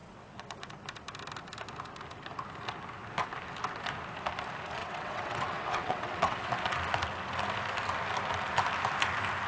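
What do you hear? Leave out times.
Model railway train running.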